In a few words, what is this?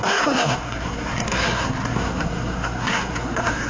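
cough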